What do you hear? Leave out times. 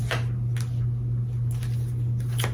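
Tarot cards being shuffled and handled: rapid papery card snaps and flicks in two busy spells, over a steady low hum.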